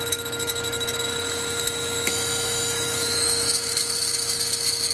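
Flyback transformer high-voltage supply running with a faint corona discharge at its output lead: a steady high-pitched whine over a low hum. About two and a half seconds in there is a click, and the whine slides up in pitch and becomes a denser, higher whine.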